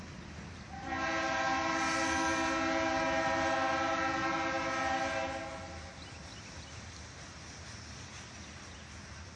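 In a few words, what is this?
train horn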